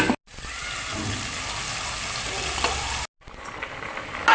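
Hissing and bubbling from a cooking pot on the stove, heard in two short stretches that each start loud and fade, cut apart by brief silences. A sharp clatter at the very start and a single knock about four and a half seconds in.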